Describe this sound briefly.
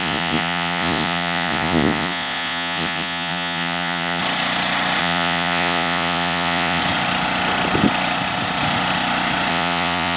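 An engine idling steadily, with irregular low thumps over it.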